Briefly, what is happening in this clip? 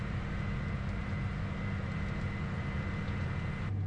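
Farm tractor's engine running steadily under load while it pulls a harrow, a low drone. Its tone changes abruptly several times.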